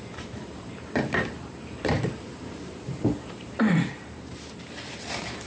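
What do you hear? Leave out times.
Scattered handling sounds of a small clear plastic container.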